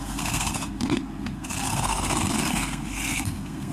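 A sharp knife slitting the packing tape on a cardboard shipping box. There is a short rasping cut early, a longer one through the middle, and a couple of sharp clicks.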